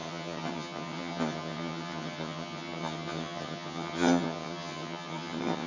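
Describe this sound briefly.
Tool and handling noise from work under a car dashboard while its top screws are driven in: scattered clicks and knocks.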